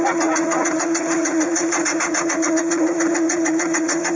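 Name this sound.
steam car engine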